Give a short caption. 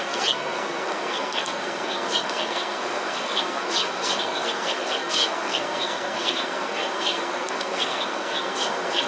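House finches chirping: many short, high chirps repeating all through, over a steady background hiss.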